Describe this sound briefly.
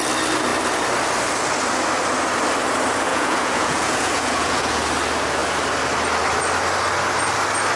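Airbus A330's twin jet engines at takeoff power through the takeoff roll and liftoff: a steady rushing noise with a low hum underneath.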